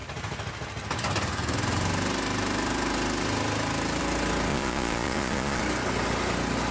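Small gas engine of a Swamprunner longtail mud motor being throttled up from idle about half a second in. Its pitch rises, then it holds steady near wide open, driving the jon boat through shallow water.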